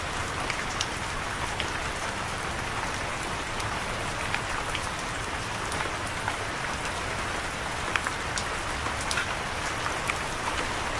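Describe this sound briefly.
Steady rain: an even hiss with many scattered sharp ticks of individual drops.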